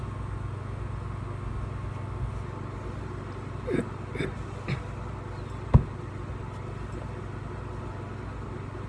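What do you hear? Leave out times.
A tarot deck being shuffled by hand.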